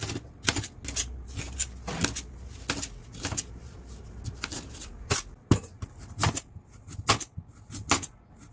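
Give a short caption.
Chef's knife slicing cucumber and carrot on a stainless steel cutting board.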